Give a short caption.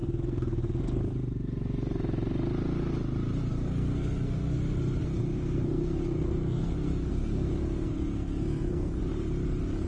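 KTM RC 200's single-cylinder engine running as the bike rides off along a rough dirt lane, heard from on the bike.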